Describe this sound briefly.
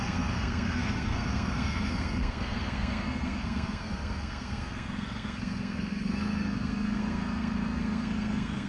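ATV engine running steadily on a gravel trail.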